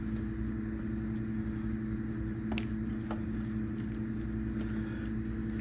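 A steady, even machine hum with two constant low tones over a low rumble, with a couple of faint light clicks partway through.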